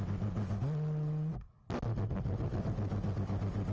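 A low, rapidly pulsing engine-like sound that rises in pitch about a second in and holds, breaks off suddenly, then starts over with the same pulsing, like one effect played twice.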